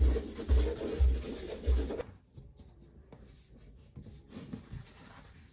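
Charcoal scribbled hard across paper on a drawing board: a scratchy rasp with a low knock about twice a second. It stops suddenly a little over one and a half seconds in, leaving only faint, light strokes.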